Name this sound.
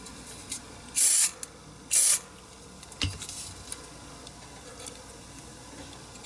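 air burst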